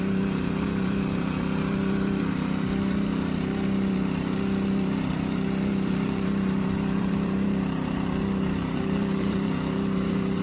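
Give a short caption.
Small gas engine of a sealcoat spray rig running steadily at a constant speed, driving the pump that feeds the spray hose.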